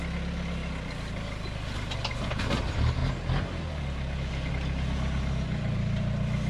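Modified Toyota Hilux rock crawler's engine running at low revs in low-range crawl, a steady rumble. A few sharp knocks and scrapes sound about two to three and a half seconds in as the truck works its tyres down over the rock ledge.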